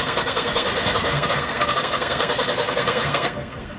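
Trabant's two-stroke two-cylinder engine running with a fast, rattly pulse just after being started, then dropping off sharply about three and a half seconds in.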